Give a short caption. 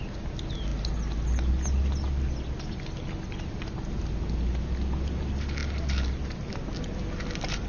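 Cats feeding close to the microphone: quick wet licks of a cat lapping liquid from a bowl and the crunching of dry kibble.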